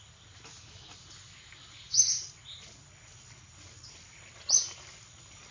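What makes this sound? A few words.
bird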